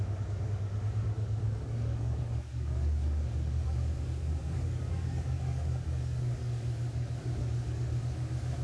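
Boat engine running steadily underway, a loud, deep, continuous drone.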